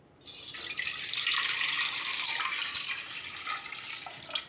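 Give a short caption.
Milk being poured from a bowl into an empty stainless-steel pot.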